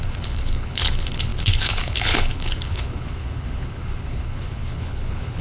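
A trading-card pack wrapper crinkling and being torn open by hand, with a cluster of sharp rips about a half to two seconds in, followed by softer rustling as the cards are handled and shuffled.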